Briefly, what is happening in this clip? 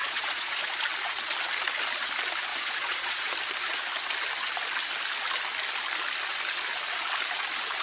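Tiered fountain's water falling and splashing steadily into its round basin, an even rushing hiss.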